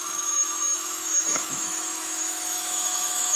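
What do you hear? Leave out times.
Spindle motor of a homemade CNC router running steadily with a high whine while a 2 mm three-flute cutter engraves wood. Lower humming tones from the machine shift pitch a few times as it moves.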